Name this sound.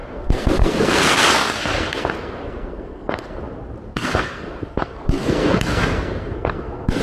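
firework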